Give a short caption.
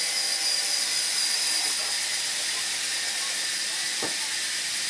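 Steady hiss of noise.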